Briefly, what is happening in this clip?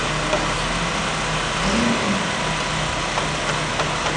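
A steady engine-like hum over a constant hiss.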